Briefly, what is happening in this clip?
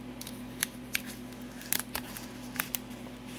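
Plastic shrink wrap on a cardboard box being picked at with the fingers and torn open: scattered light crinkles and clicks.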